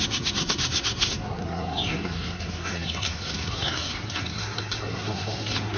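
Singed trotters (paya) being scrubbed by hand in water to wash off the soot and ash left by the burning. Fast rubbing strokes, several a second, stop about one and a half seconds in. After that there is faint water and a low steady hum.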